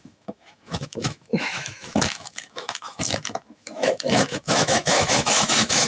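Cardboard packaging being scraped and torn open. Scattered scrapes give way near the end to a quick run of rasping back-and-forth strokes, several a second, which is the loudest part.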